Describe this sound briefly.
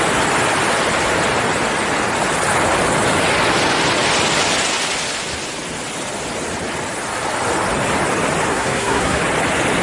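Sea waves surging and breaking over rocks along a stony shore.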